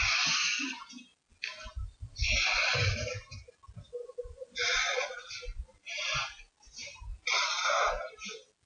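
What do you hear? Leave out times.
Felt-tip marker drawing on paper.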